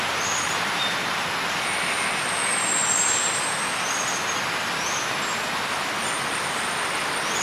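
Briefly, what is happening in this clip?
Steady hum of distant city traffic, with faint short high chirps of small birds scattered through it.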